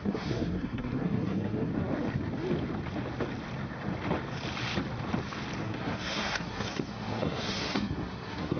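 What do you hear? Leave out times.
Strong wind buffeting the microphone over the wash of choppy water.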